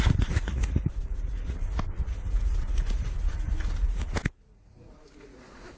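Loud rumbling and irregular clicking and scraping right on the camera's microphone, the noise of the mic being rubbed, buffeted or handled while walking. It cuts off suddenly about four and a half seconds in, leaving faint voices.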